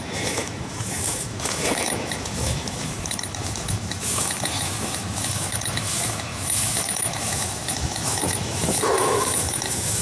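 Footsteps and rustling through dry brush on rough ground, with scattered small clicks and light metallic jingling of carried gear. A short falling tone comes about eight and a half seconds in.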